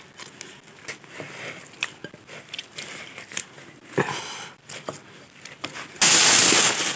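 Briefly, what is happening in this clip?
Hands kneading and squeezing soft fresh butter in a bowl, with faint squelches and small clicks.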